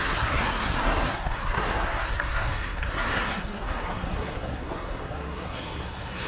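Skis scraping and hissing over packed snow, rising and falling in swells, with wind rumbling on a GoPro action camera's microphone. The scraping eases somewhat near the end.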